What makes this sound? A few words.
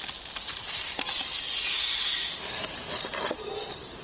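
sizzle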